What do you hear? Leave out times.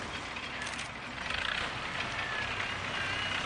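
Narrow-gauge log train drawn by a small diesel locomotive, with the engine and the rumble of the log wagons growing louder as it passes close by, and scattered clicks.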